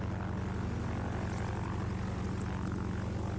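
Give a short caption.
Noorduyn Norseman's Pratt & Whitney R-1340 nine-cylinder radial engine and propeller running steadily.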